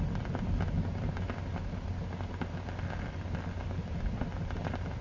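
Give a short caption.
Thunderstorm ambience.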